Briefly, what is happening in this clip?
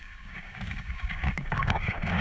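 Wind buffeting the microphone and water rushing and slapping against the hull of an RS600 sailing dinghy under way.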